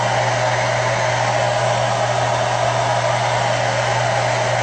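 Handheld hair dryer blowing at full, steady speed: a constant airy rush over a low motor hum, cutting off abruptly at the end.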